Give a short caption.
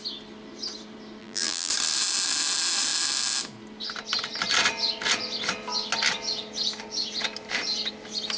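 Electric arc welding crackling in two bursts.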